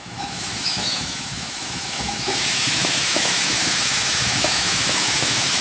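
Grated carrot sizzling as it is tipped into hot ghee in a non-stick kadai, a steady hiss that grows louder about two and a half seconds in, with a few light taps of a wooden spatula.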